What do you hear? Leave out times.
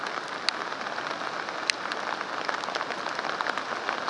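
Steady rain falling, with scattered sharp ticks of drops striking close by.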